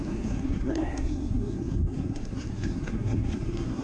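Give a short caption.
Boat motor running steadily with a low hum.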